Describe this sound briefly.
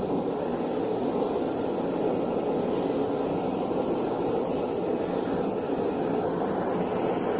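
Brass-nozzled butane gas torch burning with a steady, even rushing hiss.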